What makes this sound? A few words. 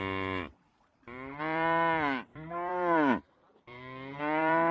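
water buffalo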